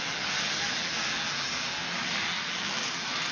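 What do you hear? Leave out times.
A pack of motocross motorcycles racing uphill, several engines revving at once with pitches overlapping and rising and falling.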